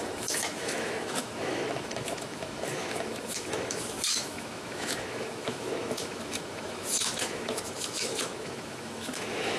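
Tape being peeled off a paper card and a clear acrylic plate: a few short, sharp rips, the strongest about four seconds in and a quick cluster a few seconds later.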